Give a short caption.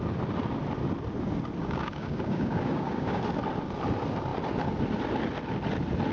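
Wind rushing over the camera microphone while riding a snowboard downhill, with the board sliding and scraping over the packed snow.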